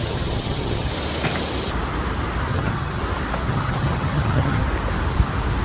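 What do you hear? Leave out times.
Insects trilling steadily outdoors.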